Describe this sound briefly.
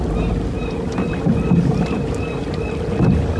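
Steady low hum of a small boat under way on calm water.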